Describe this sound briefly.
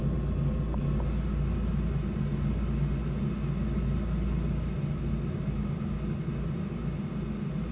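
Goodman gas furnace running: a steady low rumble of burners and fans.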